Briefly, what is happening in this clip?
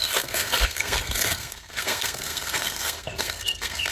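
Plastic courier mailer bag being torn open and crinkled by hand: irregular rustling and crackling with a few louder rips.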